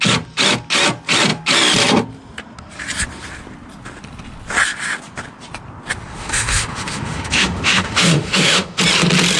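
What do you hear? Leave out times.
DeWalt 20V cordless drill boring holes through the steel body of a Jeep TJ, run in several stretches of quick, stuttering pulses with short pauses between.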